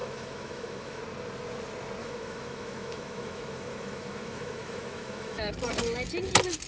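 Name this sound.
water tap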